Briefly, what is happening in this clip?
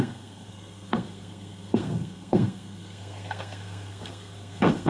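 Kitchen clatter: about a dozen irregular sharp knocks and clinks of utensils and dishware.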